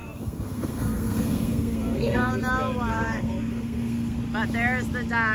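Small boat's motor running at a steady pitch while under way, with indistinct voices over it.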